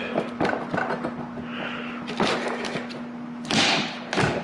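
Metal hand tools knocking and clinking against an M35A2 brake air pack's housing during disassembly: a handful of separate sharp knocks, the loudest one ringing briefly near the end.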